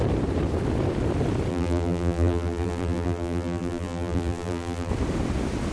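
Wind buffeting the microphone with a steady low rumble, over small waves washing in over shallow water onto a sandy beach.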